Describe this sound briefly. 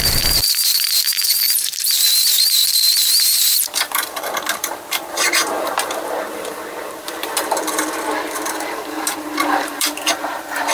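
Mostly near silence with faint hiss.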